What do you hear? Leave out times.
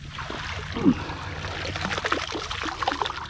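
Water sloshing and splashing in uneven bursts.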